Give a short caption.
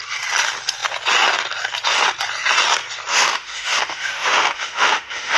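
Crunchy block ice being bitten and chewed: a dense, rapid run of crunches and cracks.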